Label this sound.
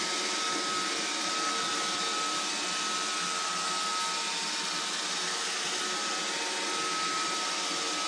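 robot vacuum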